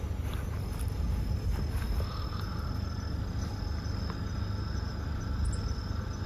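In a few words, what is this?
insect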